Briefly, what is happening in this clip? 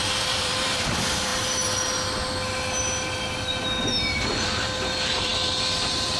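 Sanyo Electric Railway 3000 series electric trains at a platform.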